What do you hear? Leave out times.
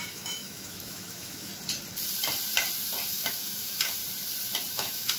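Chopped onion sizzling in hot oil in an aluminium pressure cooker, stirred with a metal ladle that scrapes and clicks against the pot.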